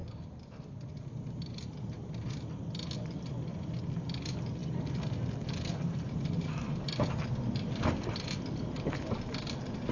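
Narrow-gauge steam locomotive Douglas, an Andrew Barclay 0-4-0 well tank, moving slowly over the rails with a low rumble. Its motion and wheels make sharp metallic clanks and clicks, loudest a little past the middle.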